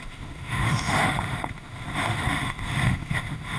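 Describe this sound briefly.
Water splashing and sloshing as a hooked chub is played and drawn in to the bank, mixed with handling noise from the rod, reel and landing net, in uneven swells with a few sharp clicks.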